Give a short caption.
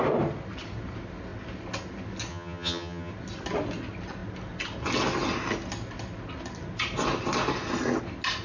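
Chopsticks clicking and scraping against ceramic bowls and plates, with bowls picked up and set down on the table, in scattered short knocks.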